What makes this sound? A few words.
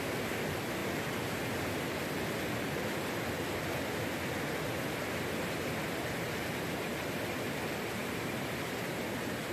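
rushing water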